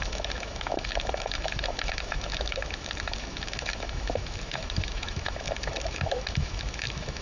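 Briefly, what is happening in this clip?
Underwater reef ambience picked up through an action camera's waterproof housing.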